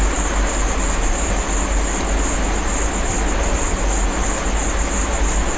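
Crickets chirping in an even pulsing trill, about two to three pulses a second, over a steady hiss of oil sizzling in a kadhai, with a low rumble underneath.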